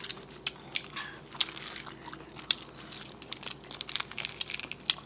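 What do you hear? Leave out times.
Crawfish shells cracking and snapping as they are peeled and bitten, with chewing: irregular sharp cracks throughout.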